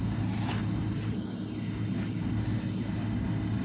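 Heavy truck engine idling with a steady low drone. A short burst of hiss or clatter cuts through about half a second in.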